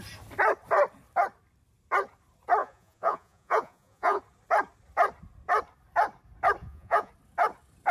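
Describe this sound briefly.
A one-year-old sable German shepherd barking on leash.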